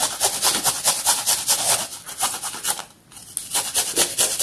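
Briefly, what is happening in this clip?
Garlic cloves rubbed against the fine holes of a flat stainless-steel hand grater, rasping in quick repeated strokes.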